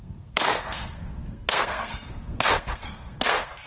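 Five shots from a Colt 1903 Pocket Hammerless pistol in .32 ACP, fired at a steady pace of about one a second. Each shot is followed by a short metallic ring, the sound of hits on a steel silhouette target.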